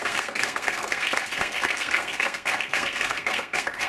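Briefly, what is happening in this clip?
Audience applauding.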